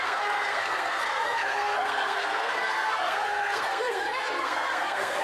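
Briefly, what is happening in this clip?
Studio audience of women laughing loudly and without a break, many voices overlapping.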